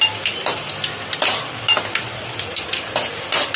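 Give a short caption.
Cashew pieces sizzling in hot oil in a kadai while a metal slotted spatula stirs them, clicking and scraping against the pan.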